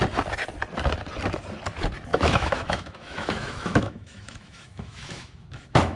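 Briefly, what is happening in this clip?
Cardboard box being opened and a trailer brake controller pulled out of it: rustling and scraping of cardboard and packing.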